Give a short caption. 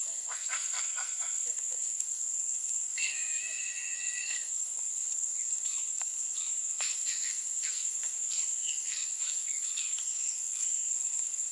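Steady high-pitched insect chorus.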